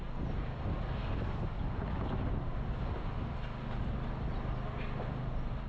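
Fishing boat engine running steadily, with water sloshing against the hull and wind on the microphone.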